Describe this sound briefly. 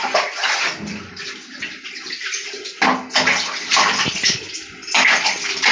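Water poured from a mug over a baby and splashing onto a tiled floor, with hands sloshing and rubbing wet skin.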